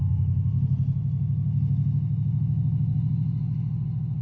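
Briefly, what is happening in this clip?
Class 68 diesel locomotive's Caterpillar V16 engine running under power as it propels its train away, a loud steady low drone with a faint whine slowly rising in pitch.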